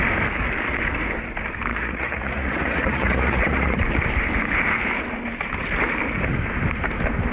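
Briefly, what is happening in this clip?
Wind buffeting the microphone over the rumble and rattle of a mountain bike's tyres rolling on a dirt trail, swelling and easing in loudness.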